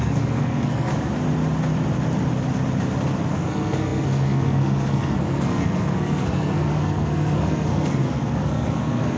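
Steady engine drone and road rumble heard from inside a moving city bus, the engine hum swelling and easing slightly as the bus drives along.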